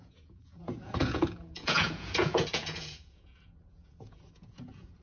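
Scraping and clattering of plastic and metal parts for about two seconds, starting about half a second in, as a new diverter valve is pushed by hand into its housing in a Vaillant ecoTEC combination boiler.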